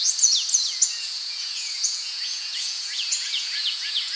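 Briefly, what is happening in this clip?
Outdoor nature ambience: a steady high insect drone with small birds chirping and twittering over it, in brief flurries.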